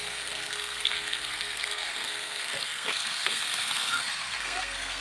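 Chicken, potatoes and fresh-cut pumpkin stems sizzling in hot oil in a kadai, with a few sharp crackles.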